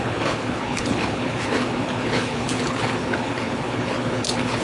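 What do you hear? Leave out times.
Kettle-cooked potato chips coated in cheese dip being bitten and chewed close to the microphone.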